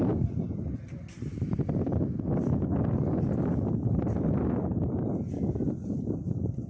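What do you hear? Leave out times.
Wind buffeting the phone's microphone.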